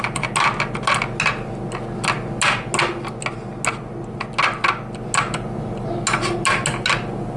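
A metal fork mashing soaked bread in a child's bowl, its tines clicking and tapping against the bowl in irregular strokes, a few each second. The taps stop about seven seconds in.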